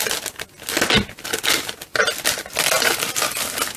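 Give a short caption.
Plastic packaging crinkling and tearing in irregular bursts as a tray of acrylic paint tubes is handled.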